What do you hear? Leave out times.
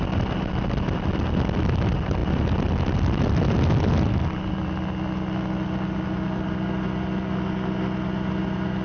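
Kolb Firefly ultralight's engine and propeller droning steadily in cruise flight.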